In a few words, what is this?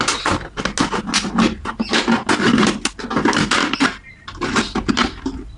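plastic bottle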